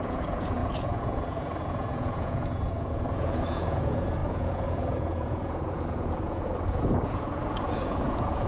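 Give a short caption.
Small motorboat's engine running steadily as the boat cruises along.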